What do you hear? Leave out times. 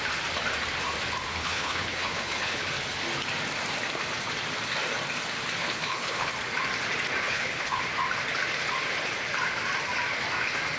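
Hailstorm: a steady, heavy downpour of rain and hail pattering on the ground and surfaces.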